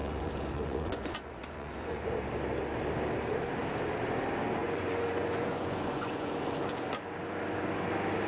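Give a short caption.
Car engine and tyre noise heard from inside a moving car: a steady drone whose engine note steps down and back up a few times along the way.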